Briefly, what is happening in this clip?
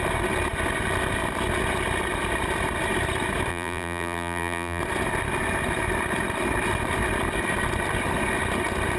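Kubota tractor's diesel engine and its PTO-driven bush hog (rotary cutter) running steadily while mowing grass, with several steady tones and no change in pitch or level.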